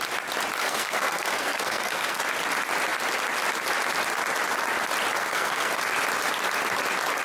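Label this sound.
applause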